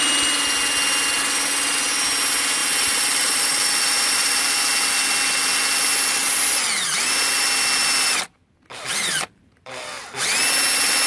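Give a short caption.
Electric drill spinning a quarter-inch paddle bit through a plastic motorcycle fender: a couple of short blips.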